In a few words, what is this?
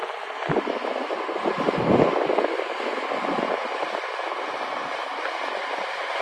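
tractor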